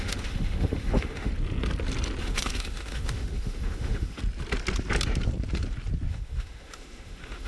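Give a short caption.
Mountain bike ridden over rough singletrack: tyres rolling and knocking over rocks and roots, with frequent sharp clatters and rattles from the bike, under a steady low rumble of wind on the microphone.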